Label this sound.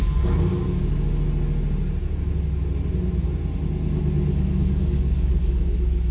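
car engine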